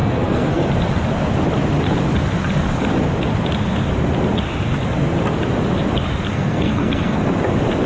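Rushing whitewater heard close up from a kayak running a narrow, rocky creek chute: a loud, steady rush of water, with many faint ticks of splashes and drips throughout.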